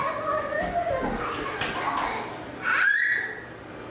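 A toddler babbling without clear words in a high voice, with a short rising squeal about three seconds in.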